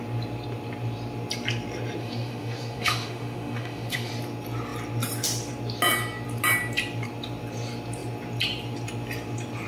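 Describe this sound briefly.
Metal fork and spoon clinking now and then against a stainless steel bowl as noodles are eaten, about a dozen sharp clinks scattered through, over a steady low hum.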